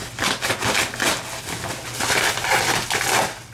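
A package being opened by hand: rustling, crinkling and scraping of its wrapping, with four sharper strokes.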